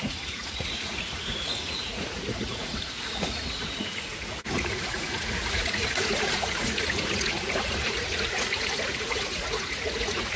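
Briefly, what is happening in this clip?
Shallow stream trickling over stones.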